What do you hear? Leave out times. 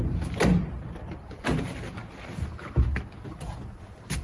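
A pickup truck's tailgate being opened and lowered.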